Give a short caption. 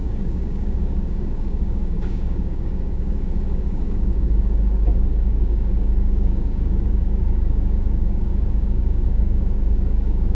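Steady low rumble of a parked car's engine idling, heard from inside the cabin.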